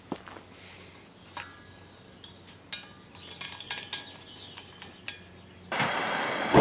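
Small clicks as the propane tank's regulator valve is handled, then gas suddenly hissing about five and a half seconds in. A second later the propane forge burner lights with a sharp onset and burns with a steady, louder rushing noise.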